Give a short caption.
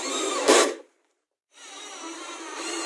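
Cordless drill-driver running in several separate bursts.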